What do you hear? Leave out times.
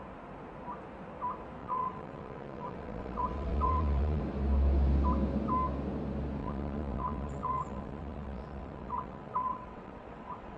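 Oriental scops owl calling.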